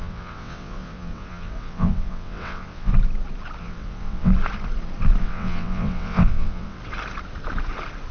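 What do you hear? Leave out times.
Pungo 140 kayak under paddle: water swishing and splashing along the plastic hull, with irregular low knocks.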